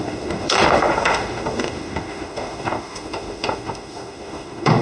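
Foosball being played on a Tornado table: two loud, sharp cracks of the ball being struck hard off the men and walls, one about a second in and one near the end, with lighter clicks and knocks of the ball and rods in between.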